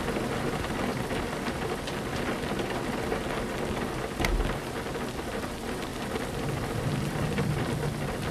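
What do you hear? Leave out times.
Steady rain pattering on a window pane.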